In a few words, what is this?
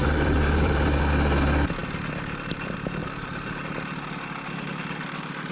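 bicycle engine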